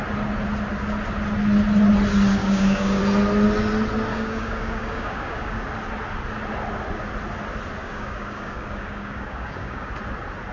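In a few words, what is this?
vehicle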